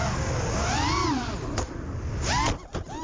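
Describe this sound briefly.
Brushless motors of an FPV racing quadcopter whining, recorded by a GoPro Session mounted on the quad; the pitch swoops up and down with the throttle.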